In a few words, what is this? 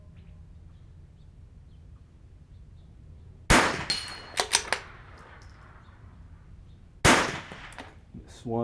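rifle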